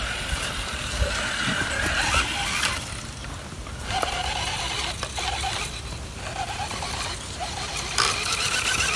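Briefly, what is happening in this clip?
Vintage Marui Big Bear radio-controlled monster truck's electric motor and gears whining as it drives through snow, the pitch rising and falling with the throttle and cutting out several times as it stops and starts, with a hiss of tyres churning snow.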